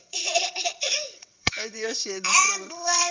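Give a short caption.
A young child giggling in short breathy bursts.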